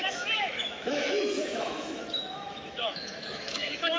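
Basketball game on an indoor court: the ball bouncing, with short high shoe squeaks about two and three seconds in, over voices from players and the crowd.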